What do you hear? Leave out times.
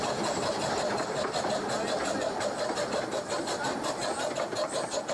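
Two 15-inch gauge steam locomotives double-heading, a Bassett-Lowke 4-4-2 and a Guest 2-4-2, working hard with a fast, regular exhaust beat over steam hiss, getting steadily louder as they approach and pass close by.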